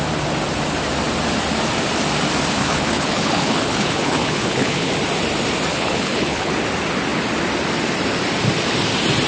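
Small waterfall and stream running steadily: a continuous, even rush of falling water.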